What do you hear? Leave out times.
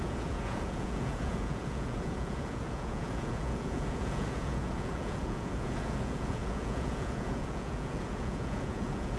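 Steady road and wind noise heard inside a moving car at highway speed.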